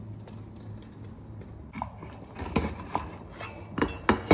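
Kitchen cookware and utensils knocking and clinking a few times, the knocks coming closer together and louder near the end.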